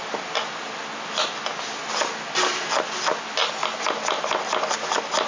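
Kitchen knife chopping red onion on a wooden cutting board: sharp knocks of the blade on the board, sparse at first, then a fast run of strikes at several a second from about a second in.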